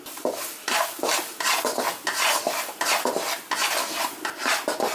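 Nylon spatula scraping and stirring around a nonstick wok, in quick repeated strokes of about three or four a second, as salted egg yolk paste is stir-fried in oil over low heat.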